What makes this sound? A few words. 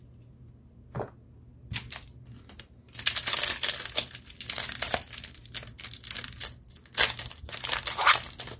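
foil wrapper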